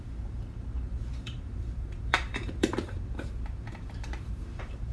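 A few scattered light clicks and taps of small makeup items being handled, set down and picked up, over a low steady room hum.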